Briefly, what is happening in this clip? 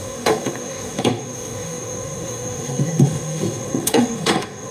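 A glass mug is handled on a refrigerator shelf and lifted out, giving a handful of short, sharp knocks and clinks.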